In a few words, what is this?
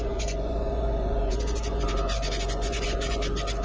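hand tool scraping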